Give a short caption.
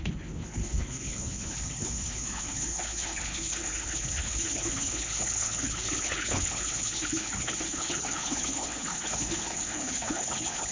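Water pouring steadily from a spout into a full ceramic outdoor bath tub, a constant splashing rush.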